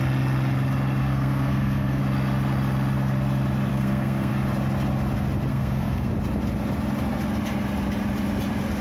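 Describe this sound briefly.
New Holland 8060 combine harvester running steadily while harvesting rice, its diesel engine giving an even, unbroken drone.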